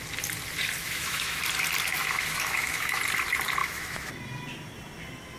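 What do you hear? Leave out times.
Warm water being poured into a large kadai of browned chicken and potato curry, splashing over the pieces with a dense crackle against the hot pan.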